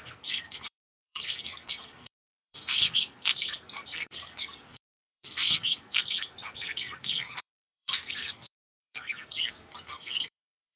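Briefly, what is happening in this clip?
Budgerigars chirping and chattering, a rapid run of high warbling chirps and squeaks.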